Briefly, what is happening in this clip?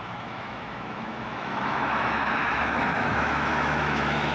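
A motor vehicle passing by.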